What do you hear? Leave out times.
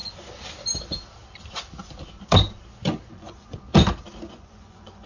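Latches of a black molded-plastic hard gun case being snapped open and the lid lifted: a string of sharp plastic clicks and knocks.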